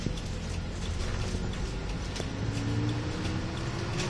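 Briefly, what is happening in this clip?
Inside a moving route bus: steady engine and drivetrain rumble.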